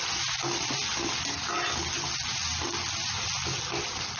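Thinly sliced onions frying in hot oil with a steady sizzle while a metal spatula stirs them, scraping and clicking against the pan a few times, the sharpest click near the end. The onions are being fried continuously stirred until reddish-brown.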